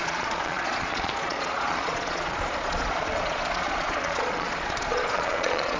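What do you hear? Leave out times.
Steady running water, like a flowing stream, an even unbroken wash with faint scattered droplet-like ticks.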